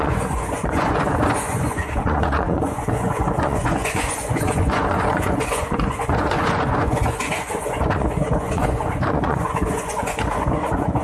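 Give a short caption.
Passenger train coach running at speed, heard from an open coach window: a steady loud rumble and rattle of the wheels on the rails with rushing air, broken by irregular knocks.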